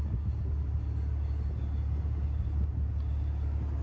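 Steady, loud low rumble of a ship's engines and machinery heard on deck.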